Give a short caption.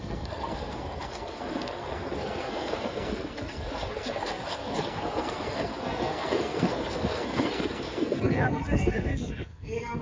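Sea water sloshing and splashing as horses wade through the shallows, with wind gusting on the microphone.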